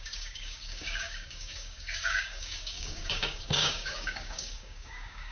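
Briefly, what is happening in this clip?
Water running from a tap, with scattered short clinks and knocks of dishes or utensils.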